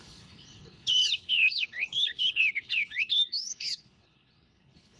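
Oriental magpie-robin singing: a loud burst of rapid, sweeping whistled notes that starts about a second in and lasts about three seconds.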